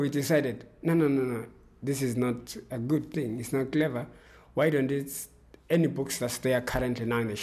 Amakhosi Cultural Centre, Makokoba, Bulawayo, Zimbabwe - Empty archives...
… the same counts for books published in the country, Cont continues… “what are we doing…?! … we are not capturing our own footsteps for future generations…”
29 October 2012